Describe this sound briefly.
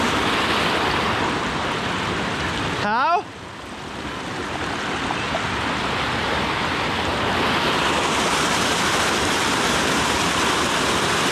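Steady rush of creek water pouring over a small rocky cascade.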